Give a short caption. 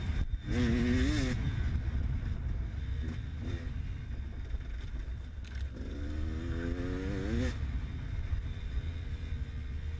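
Enduro motorcycle engine being ridden hard off-road, revving up in several rising bursts as the rider accelerates along the trail, over a heavy low rumble and clatter from the bike and riding.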